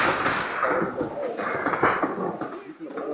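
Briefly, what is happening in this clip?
People talking, not the narrator's Hindi.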